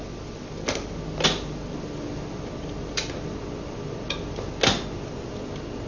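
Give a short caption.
Scattered sharp clicks and knocks at an office desk, a dozen or so spaced irregularly.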